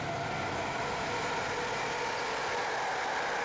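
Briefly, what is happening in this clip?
Train running by on the line: a steady mix of running noise and sustained ringing tones, with brief high-pitched squeals a few times along the way.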